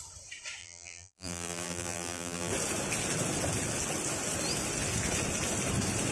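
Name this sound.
rain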